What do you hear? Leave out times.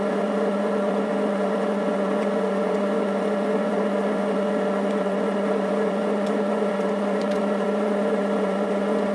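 Boxford lathe running, with a steady whine from its motor and gearing as it comes up to speed.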